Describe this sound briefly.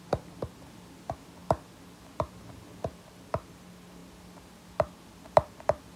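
Stylus tip tapping and clicking on a tablet's glass screen while handwriting an equation: about a dozen short, irregularly spaced clicks, over a faint low hum.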